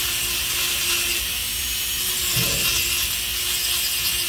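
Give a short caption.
Electric nail drill (e-file) filing acrylic nails: a steady motor whine under a dense, high grinding hiss.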